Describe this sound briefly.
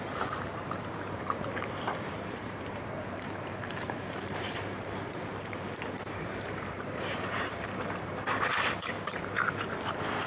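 A dog eating rice from a plate: faint, irregular chewing and mouthing clicks, with a louder patch of them late on.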